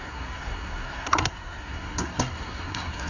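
A handful of short metallic clicks from a small flat spanner working the nut on a car battery's negative terminal clamp, the loudest about one and a half seconds in. A low steady rumble runs underneath.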